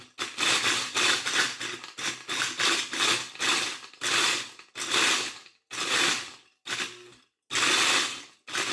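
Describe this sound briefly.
Countertop blender with a glass jar grinding a handful of wooden pencils.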